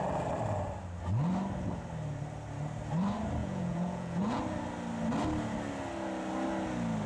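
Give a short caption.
Chevrolet Corvette C7 Stingray's 6.2-litre LT1 V8 revved through its quad-tip exhaust while standing.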